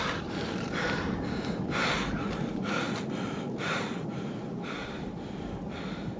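A person breathing heavily close to the microphone, a breath roughly every second. A short low bump sounds right at the start.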